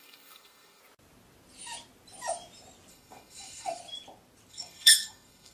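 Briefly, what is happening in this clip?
A labradoodle left home alone digs and paws at a pile of blankets on a bed, the bedding rustling and scratching.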